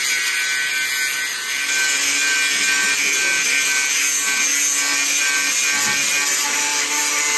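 Electric angle grinder running steadily, its abrasive disc grinding painted steel: a continuous whine with a grinding hiss.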